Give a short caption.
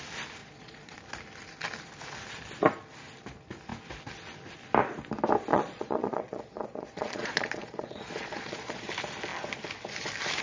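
A hardened baked clay crust around a whole chicken is broken apart by hand.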